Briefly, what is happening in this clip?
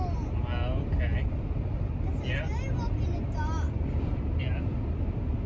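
Steady road and engine rumble inside the cabin of a moving 12-passenger Chevy Express 3500 van, with children's voices chattering now and then over it.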